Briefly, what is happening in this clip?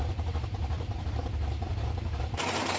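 Drag race car engines idling in the staging lanes.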